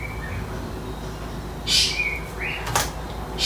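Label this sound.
blanket rustling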